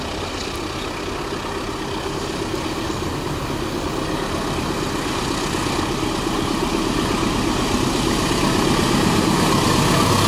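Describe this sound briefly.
Diesel-electric locomotive hauling a passenger train as it approaches.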